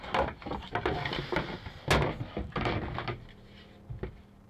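A run of knocks and clunks from someone moving about inside a small sailboat's cabin, the loudest about two seconds in, then quieter near the end.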